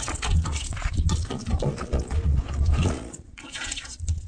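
Liquid sloshing in a metal tin over a fire as it is stirred with a long pole, easing off after about three seconds.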